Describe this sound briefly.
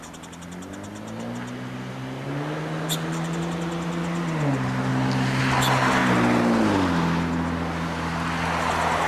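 Road traffic.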